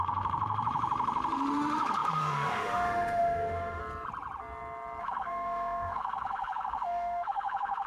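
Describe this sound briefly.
Federal Signal SS2000 SmartSiren sounding and switching between tones: first a fast warble.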